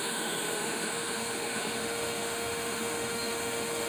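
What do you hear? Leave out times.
Vacuum cleaner running steadily, its hose sucking dust off an air filter: an even rush of air with a steady motor tone.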